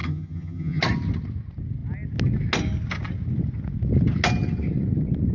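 Hammer blows on steel at the base of the crack in a huge split boulder, working the crack open. Each blow is a sharp clang with a brief metallic ring, coming about every second and a half, over a steady low rumble.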